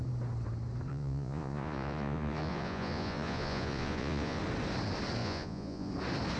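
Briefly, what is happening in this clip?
Stand-up jet ski engine running at speed.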